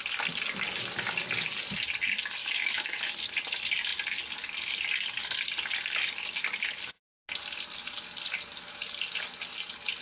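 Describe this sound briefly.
Breaded shrimp deep-frying in hot oil at about 180 °C.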